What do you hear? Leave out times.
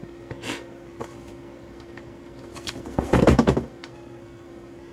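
Scattered clicks from an old CRT monitor and its front-panel buttons.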